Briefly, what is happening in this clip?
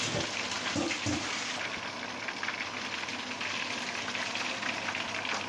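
Masala-coated hamour fish frying in hot ghee in a steel wok, a steady dense sizzle with fine crackling.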